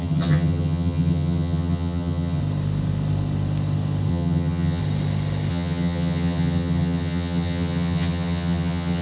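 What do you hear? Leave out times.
Hot-air rework station blowing steadily, its fan giving a low hum under an even airy hiss, as it heats a surface-mount MOSFET to desolder it from a laptop motherboard. The MOSFET is being removed because it measured shorted.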